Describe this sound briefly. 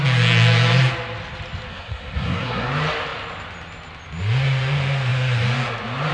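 Enduro motorcycle engines revving hard, the pitch climbing and dropping again and again with throttle and gear changes.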